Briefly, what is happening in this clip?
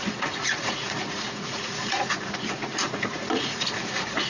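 Bedding and pillows being shifted and rustled on a bed, with scattered light clicks and knocks. A faint steady hum runs underneath.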